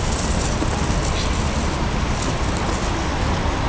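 Steady outdoor city background noise: an even hiss over a low rumble, with no distinct events.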